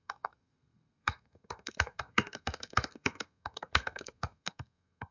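Typing on a computer keyboard: two lone key clicks, then a steady, uneven run of keystrokes from about a second in.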